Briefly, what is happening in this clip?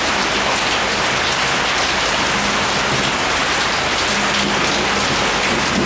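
Steady rain falling, an even hiss with a few sharper drop hits.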